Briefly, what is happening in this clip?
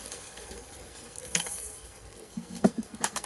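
Seafood boil poured out of a large aluminum pot onto a wooden picnic table: the cooking broth splashes out steadily.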